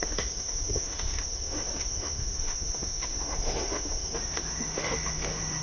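Two people slurping rice noodles, with scattered light clinks of chopsticks and spoons against stainless steel bowls. A steady high-pitched insect chorus runs behind them.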